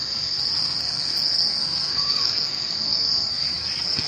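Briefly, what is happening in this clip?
Steady, high-pitched trilling of an insect chorus, such as crickets, running throughout, with a few faint short calls here and there.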